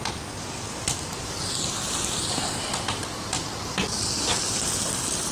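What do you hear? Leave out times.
Chopped vegetables sizzling in hot oil in a cast-iron kazan.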